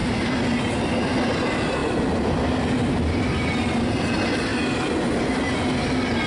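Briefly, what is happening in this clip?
Double-stack intermodal freight cars rolling past close by: a loud, steady rumble of steel wheels on rail with a clickety-clack over the rail joints.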